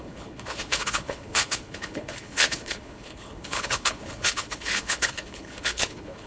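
Chef's knife shredding a wedge of raw cabbage held in the hand: crisp slicing strokes through the tight leaves, coming in quick runs of several cuts with short pauses between.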